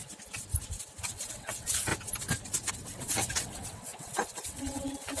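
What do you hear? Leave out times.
Household tidying: irregular sharp clicks and knocks, with some rubbing and scraping, as things are handled and moved about a room.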